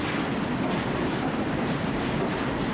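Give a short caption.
NYC subway garbage work train of R58 flatcars and R32 cars rolling past a station platform: a steady loud rumble with repeated clacking of wheels over rail joints.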